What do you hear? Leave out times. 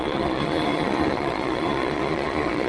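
A steady mechanical hum with an even background noise that holds unchanged throughout.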